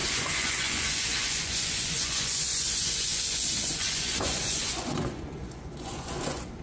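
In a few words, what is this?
spray hiss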